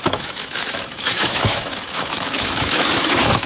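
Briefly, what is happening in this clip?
Crinkled packing paper rustling and crackling as a wrapped item is pulled out of a cardboard box and unwrapped.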